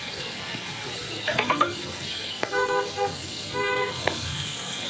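Vehicle horns honking in rain-soaked city traffic: several short honks between about two and a half and four seconds in, after a brief high squeal about one and a half seconds in, over a steady noise of rain and traffic.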